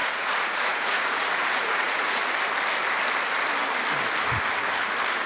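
Audience applause: many people clapping steadily.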